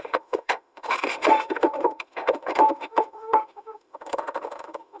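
Hand tools clicking, tapping and scraping on the metal casing and mounting bolts of an electric car's onboard charger as it is fitted back into place. The knocks come irregularly, and several ring briefly.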